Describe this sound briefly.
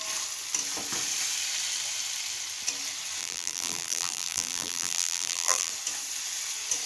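Spiced potato strips sizzling in a metal wok, a steady frying hiss, with a spatula scraping and clicking against the pan now and then as they are stirred.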